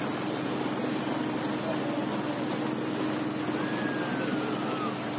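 Small motorboat's engine running at a steady drone, with the rush of water and air as the boat moves across the lake.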